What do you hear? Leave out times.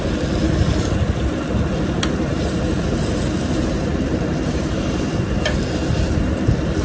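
Meat sizzling on a tabletop griddle, a steady frying hiss over a low steady hum, with a few light clicks of tongs and utensils.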